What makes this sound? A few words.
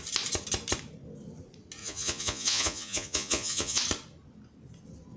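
knife scraping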